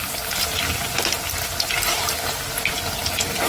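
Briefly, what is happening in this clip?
Hot oil sizzling and popping around breadcrumb-coated paneer cheese balls deep-frying in a kadhai. A metal spatula now and then moves and turns them in the oil.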